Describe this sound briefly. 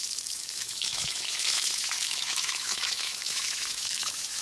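Liquid manure poured from a bucket onto the soil along a furrow beside upland rice: a faint, even, crackling spatter with scattered small ticks.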